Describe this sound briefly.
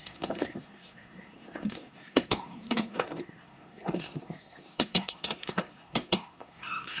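Irregular clinks, taps and knocks of metal engine parts and hand tools as a Honda MB50 50cc engine's cylinder and head are fitted and tightened down.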